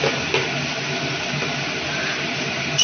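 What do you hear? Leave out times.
Chopped onions frying in oil in a metal kadai with a steady low sizzle.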